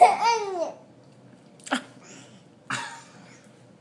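Baby vocalizing: one pitched babbling squeal that rises and falls for about a second, then a short click about one and a half seconds in and a brief breathy burst about two and a half seconds in.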